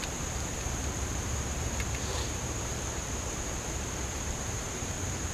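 Steady high-pitched drone of insects chirring in the surrounding field, with a few faint clicks near the start and about one and a half seconds in.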